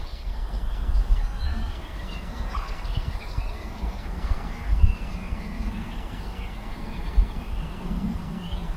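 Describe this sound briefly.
Outdoor ambience.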